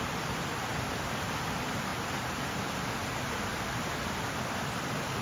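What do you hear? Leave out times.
Rushing water: a steady, dense hiss that does not change.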